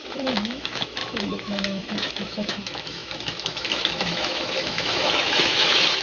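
A plastic packet of dry macaroni crinkling as it is handled, then the pasta pouring out of it into a pot of water, a rushing hiss that builds and is loudest near the end.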